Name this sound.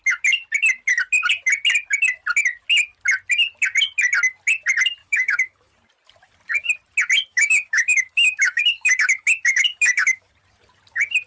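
bulbul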